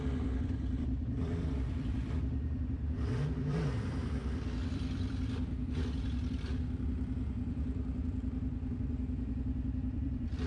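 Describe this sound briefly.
An off-road vehicle's engine runs steadily.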